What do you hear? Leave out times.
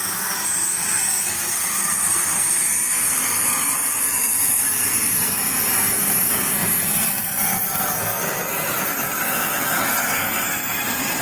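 Jet Italia Atom 250 model jet turbine running with a loud whine over a steady rushing noise.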